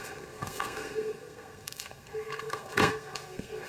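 A cardboard playing card box being handled in the hand: a few faint clicks and taps, with one sharp tap about three seconds in.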